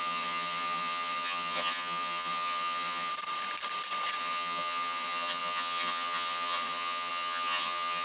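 Scattered light clicks and clinks of small metal parts being handled, scissors, a coil spring and a handwarmer's catalyst head, with a fuller clunk near the end. A steady faint high tone runs underneath.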